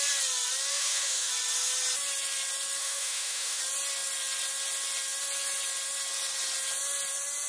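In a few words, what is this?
power drill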